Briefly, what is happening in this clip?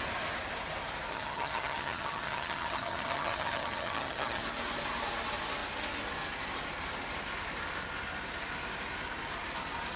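Toy electric trains running on their track, a steady mechanical running noise.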